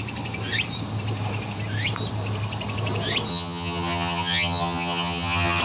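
Insects calling in a steady evening chorus, with one call repeating about every second and a bit: a quick rising note followed by a fast trill. A low steady hum underneath.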